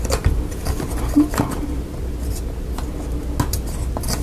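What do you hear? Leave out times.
Sparse light clicks and taps, about eight of them at uneven intervals, from small laser-cut wooden model parts and tiny screws being handled during assembly.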